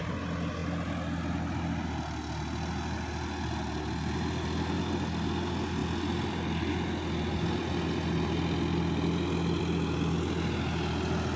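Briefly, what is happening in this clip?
Sonalika DI-50 RX tractor's diesel engine running steadily under load as it drags a tillage implement through flooded paddy mud.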